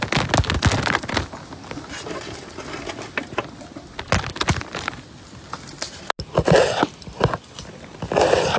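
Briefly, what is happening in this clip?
Kitchen knife cutting raw carrots on a plastic cutting board: a run of crisp, uneven cuts and taps of the blade on the board.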